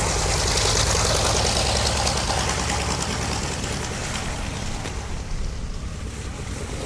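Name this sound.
truck engine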